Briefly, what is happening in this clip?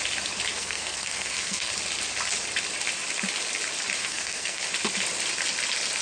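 Thin streams of a small woodland waterfall splashing steadily onto the rocks and water below, with many small drop impacts.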